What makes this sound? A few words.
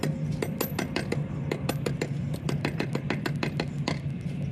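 wood chopping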